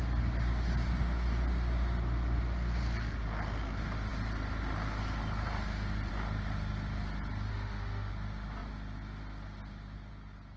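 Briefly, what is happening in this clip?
A boat's outboard motor running at a steady speed, with rushing floodwater and wind on the microphone.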